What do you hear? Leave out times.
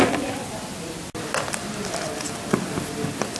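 Irregular sharp clicks and short scratchy rustles of small plastic toy figures and little paper sheets being handled.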